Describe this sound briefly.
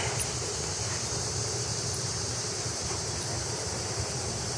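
Steady high-pitched insect chorus, an even unbroken trill.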